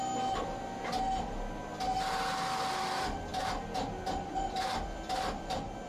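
Wood-Mizer LT300 sawmill's hydraulic log handling at work: a steady whine that breaks off and starts again several times, with a run of about eight short, sharp knocks and hisses in the second half as the log is moved on the bed.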